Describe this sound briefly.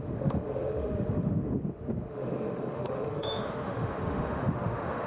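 Urban street traffic with wind on the microphone: a steady engine hum under a continuous traffic rumble.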